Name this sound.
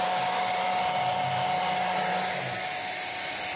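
hair dryer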